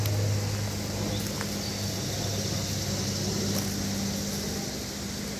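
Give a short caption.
An engine drone whose steady pitch sinks slowly.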